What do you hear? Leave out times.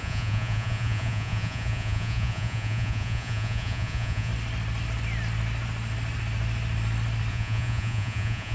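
Engine of a walk-behind hand tractor running steadily as it works a flooded rice paddy: an even, unbroken low hum.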